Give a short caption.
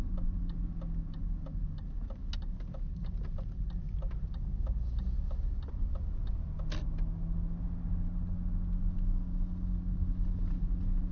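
In-cabin sound of a BMW 530d (E39) on the move: its straight-six turbodiesel and the tyres make a steady low rumble.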